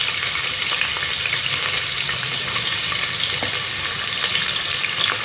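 Sliced onions frying in hot oil in an aluminium pressure cooker: a steady sizzling hiss with scattered faint crackles.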